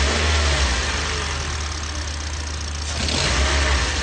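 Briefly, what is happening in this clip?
Toyota Yaris engine revved in four short blips, its pitch rising and falling each time, carrying the noise of a failing drive belt tensioner.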